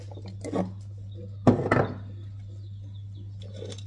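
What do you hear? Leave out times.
Kitchen clatter: dishes and utensils clinking and knocking at irregular intervals.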